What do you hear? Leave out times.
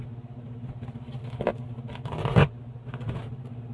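Bubble wrap and plastic packaging rustling and scraping as it is cut with scissors and pulled off a cardboard box, in irregular bursts.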